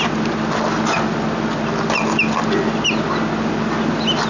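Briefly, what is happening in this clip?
A group of young Ameraucana chicks peeping and cheeping in a brooder: many short, high chirps, some rising and falling, scattered throughout, with light clicks.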